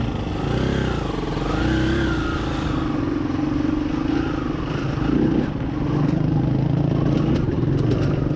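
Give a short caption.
Dirt bike engine pulling at low revs up a steep, rocky trail, the revs rising and falling with the throttle.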